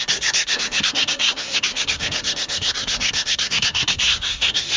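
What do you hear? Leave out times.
Farrier's hoof rasp filing a horse's hoof wall in rapid back-and-forth strokes: a continuous harsh scraping.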